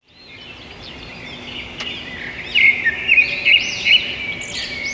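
Small songbirds chirping and calling, many quick high notes and short trills, fading in from silence and loudest about three to four seconds in.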